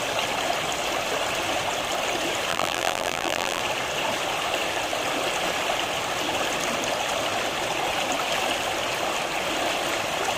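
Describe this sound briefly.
Shallow stream running steadily over gravel and stones, a continuous even rush of water.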